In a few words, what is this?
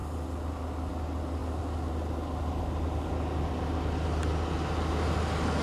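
vehicle engine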